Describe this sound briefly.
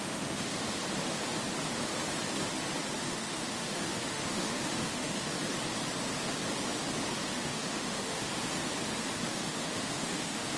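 Spring-fed river whitewater rushing and cascading over boulders: a loud, steady rush of water.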